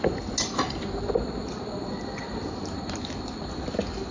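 People eating noodles: faint chewing and slurping, with a few short clicks of spoons and chopsticks against ceramic bowls.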